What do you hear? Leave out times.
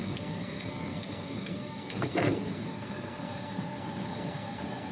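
CNC metal spinning machine running as it turns and forms a sheet-metal fan impeller shroud: a steady mechanical hum with high whining tones.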